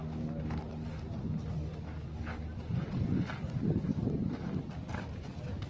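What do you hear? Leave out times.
A thoroughbred's hooves walking on a gravel path as it is led, with people talking in the background.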